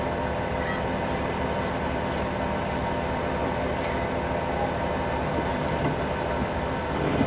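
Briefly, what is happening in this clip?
Mecalac 8MCR excavator's diesel engine idling steadily, heard from inside the cab.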